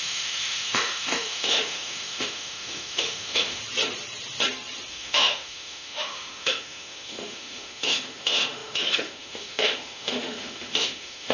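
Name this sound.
stir-frying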